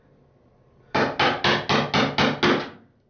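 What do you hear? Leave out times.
A hammer tapping a pry tool wedged under the quarter-round trim at the base of a bathtub, working the trim loose.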